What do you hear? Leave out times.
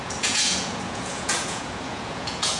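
Small parts being handled and fitted by hand: clear plastic frame pieces, screws and nuts clicking and clinking against each other and the tabletop. The clicks come singly at uneven intervals.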